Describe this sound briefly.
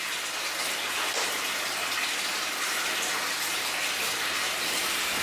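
Steady rushing hiss like running water.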